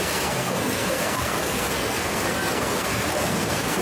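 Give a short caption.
Fast, turbulent water rushing and churning through a concrete dam channel, a steady even noise.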